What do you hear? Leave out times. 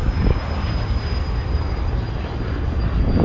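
A steady drone of aircraft engines, with a faint high whine slowly falling in pitch, under brief voices of people nearby. The parked B-17's propellers are still, so the drone is from other aircraft.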